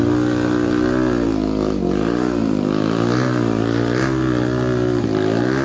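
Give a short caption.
Underbone motorcycle engine revving hard over and over.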